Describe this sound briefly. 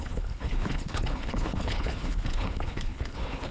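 Downhill mountain bike running fast over a dirt singletrack: tyres rumbling over dirt and rocks, and the bike clattering with sharp knocks over bumps. Heavy wind rumble on the microphone throughout.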